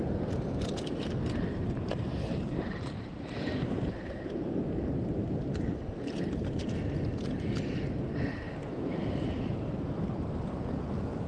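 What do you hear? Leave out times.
Wind buffeting the microphone over the wash of surf on the rocks, with scattered short clicks and crackles.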